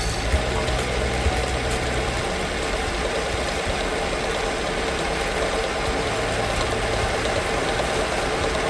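Metal lathe taking a turning cut with a carbide insert tool: a steady, noisy cutting sound of curled chips breaking off the tool, over the low hum of the running lathe.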